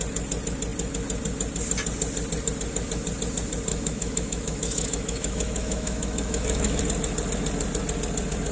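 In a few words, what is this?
truck engine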